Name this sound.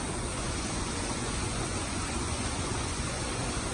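noise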